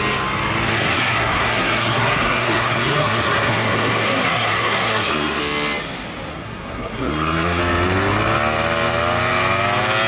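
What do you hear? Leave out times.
Several vintage two-stroke snowmobile engines racing, revving up and easing off again and again, their pitch repeatedly climbing and falling.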